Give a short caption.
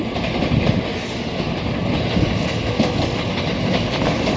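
JR West electric commuter train pulling into the station. Wheels click over the rail joints while the traction motors whine, several tones falling in pitch as the train slows.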